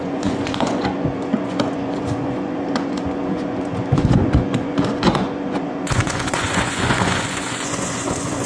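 A few light clicks of metal being handled and positioned, then, about five and a half seconds in, a Migatronic welder's arc crackles and sizzles steadily for about three seconds and cuts off. This is a tack weld fixing a steel patch onto a rusted tractor fender.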